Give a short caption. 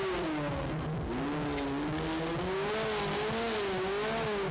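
A vehicle engine revving up and down over and over, its pitch rising and falling repeatedly, with a loud rushing noise.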